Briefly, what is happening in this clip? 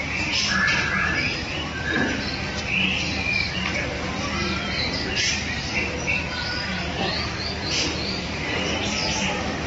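Small birds chirping and twittering in many short, irregular calls.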